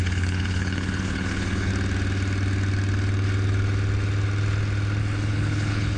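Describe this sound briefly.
Vehicle engine pulling away from a stop and accelerating up through the gears.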